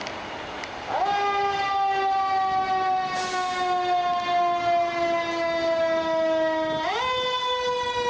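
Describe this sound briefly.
Federal Signal Q2B mechanical siren on a fire engine, its whine falling slowly in pitch as the rotor coasts down.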